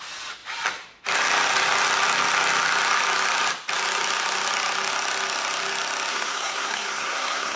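Power drill driving a Tek screw into a wooden wedge: a quick series of short pulses, then a loud steady run of about seven seconds with a brief break near the middle, stopping abruptly near the end.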